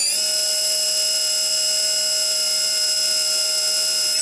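SNK Prodigy GT-27 CNC lathe spindle spinning at high speed, a steady high whine that steps up in pitch twice, a little after the start and again near the end, as the spindle speed override is raised toward 5,200 rpm.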